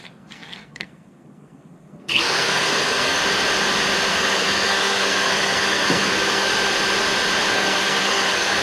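Cordless drill running at a steady high speed, drilling a small safety-wire hole through a steel bolt head held in a jig. It starts about two seconds in and runs on without a break.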